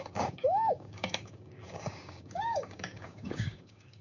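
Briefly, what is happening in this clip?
Chopsticks and forks clicking and scraping against bowls and plates during a noodle meal, a scatter of light irregular taps.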